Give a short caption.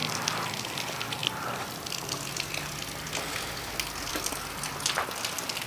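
Footsteps on sleet-covered, slushy pavement: irregular small crackles and clicks, over a faint low hum.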